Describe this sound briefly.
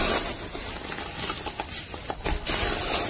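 Dry, dusty crumbled cardboard fibre squeezed and torn apart by hand: an irregular run of crunching, crackling and rustling.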